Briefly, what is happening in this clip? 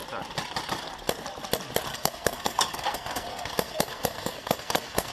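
Paintball markers firing, many sharp shots in rapid strings.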